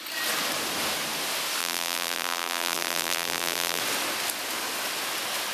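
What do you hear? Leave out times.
Several swimmers sprinting front crawl, a steady rush of splashing, churning water echoing in an indoor pool hall.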